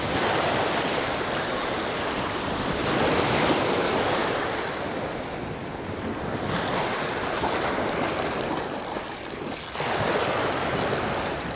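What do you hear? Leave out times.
Small surf waves breaking and washing up a sandy beach.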